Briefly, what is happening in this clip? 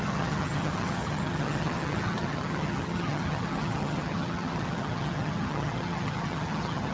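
Steady riverside background of rushing river water and a distant city traffic hum.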